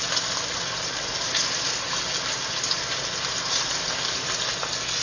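Veal shanks sizzling as they brown in oil in an enamelled pan: a steady, fairly quiet hiss with faint scattered crackles.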